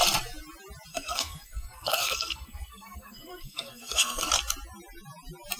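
Tape measure being worked: about five short bursts of clicking and rattling, a second or two apart. The sharpest is a single loud click about one and a half seconds in.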